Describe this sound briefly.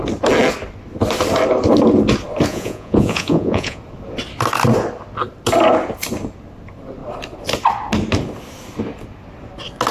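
Wrapping paper rustling and crinkling in irregular bursts as it is pulled and folded around a cardboard box.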